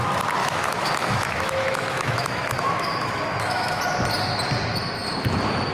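Basketball being bounced on an indoor court during play, with many quick knocks and a background of voices in a large hall.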